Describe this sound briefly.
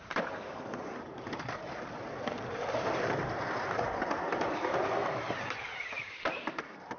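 Skateboard wheels rolling on concrete, with several sharp wooden clacks of the board popping and landing.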